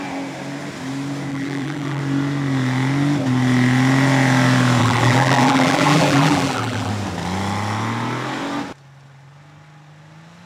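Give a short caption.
Off-road 4x4 engine labouring through mud, its pitch rising and falling.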